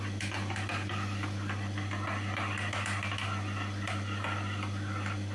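A teaspoon stirring a drink in a mug, clinking against the inside in quick, irregular runs, over a steady low hum.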